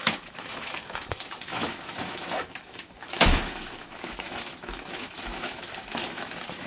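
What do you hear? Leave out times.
Clear plastic bag crinkling and rustling as it is ripped open and pulled off a pair of skis.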